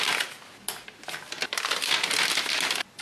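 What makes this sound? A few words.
plastic bag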